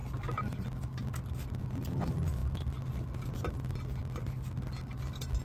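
Scattered light clicks and taps of metal parts being handled on the Previa's accessory drive shaft, over a steady low hum.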